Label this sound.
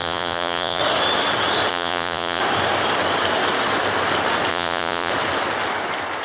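applause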